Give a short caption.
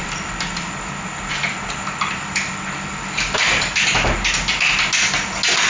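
A wooden front door being pulled shut and locked.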